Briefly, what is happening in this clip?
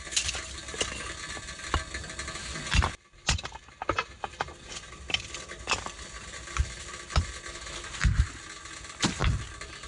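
Split firewood being handled and stacked.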